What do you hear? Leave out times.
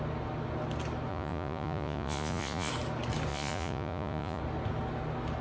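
Close-up handling of food: a few light clicks.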